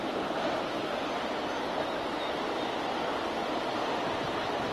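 Steady rush of river water tumbling through a whitewater riffle.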